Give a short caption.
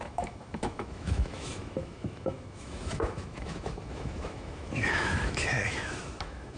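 Scattered light knocks and clicks of redwood parts being handled and fitted together during a glue-up.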